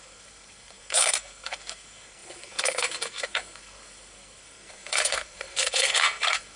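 Loose coins clinking and rattling together as they are handled, in three short bursts: a brief one about a second in, another about a second and a half later, and a longer one near the end.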